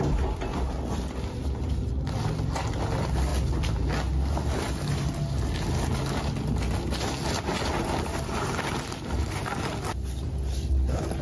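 Loud, steady low rumbling noise with a hiss over it.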